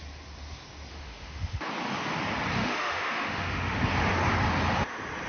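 Road traffic: cars going past on a busy road, with wind on the microphone. The sound jumps abruptly louder and fuller a little under two seconds in.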